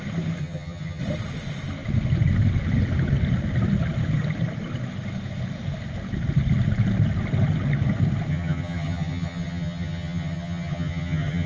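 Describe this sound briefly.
Scuba divers' exhaled bubbles and regulator breathing, heard underwater through a camera housing.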